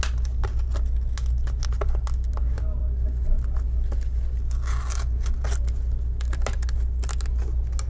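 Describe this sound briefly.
Metal pry tool working a plastic laptop screen bezel loose from its double-sided adhesive tape: many small sharp clicks and snaps.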